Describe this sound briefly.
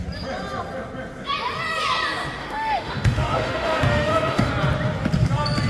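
A basketball bouncing on a hardwood gym floor, the sharp bounces echoing in a large hall, with voices shouting.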